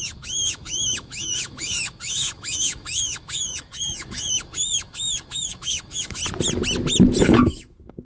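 A long, regular run of high-pitched squealing calls, each rising then falling in pitch, about three a second. Near the end comes a short, loud low rumble like wind or handling on the microphone, then the sound cuts off.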